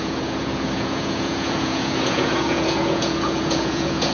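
Fishing boat's engine running steadily under way, a constant hum over the rushing wash of the wake and wind, with a few short sharp clicks in the second half.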